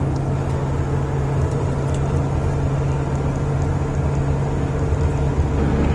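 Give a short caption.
Car driving, heard from inside the cabin: a steady low drone of engine and tyre noise.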